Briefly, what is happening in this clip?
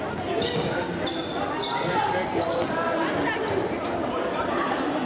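Indoor football on a sports-hall floor: the ball bouncing and being kicked on the hard court, and trainers squeaking in short high chirps as players run and turn. Voices from the sidelines echo around the hall throughout.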